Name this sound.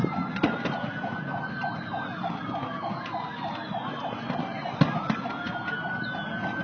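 siren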